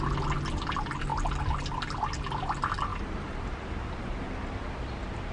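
Water pouring from a dragon-head spout into the stone basin of a shrine water-purification fountain (temizuya), with a steady splashing and dripping. The splashing dies down about halfway through, leaving a faint steady wash.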